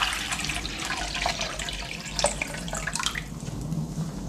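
Water being poured into an ackie monitor's water bowl, the pouring trailing off in the first second, followed by a few light drips and small clicks.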